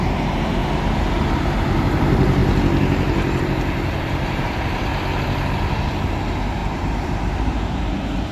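Diesel engine of an intercity coach running close by as it moves through the bus station, a little louder around one and a half to two and a half seconds in. The sound drops out for a split second near the end.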